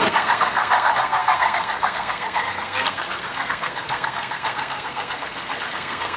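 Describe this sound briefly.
HO-scale model steam locomotive running with its train of hopper cars, a steady mechanical running sound with a fine quick rhythm.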